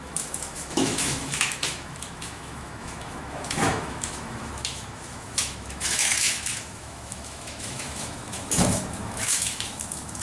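Irregular footsteps crunching over debris on a hard floor, each step a short crackle, some heavier than others.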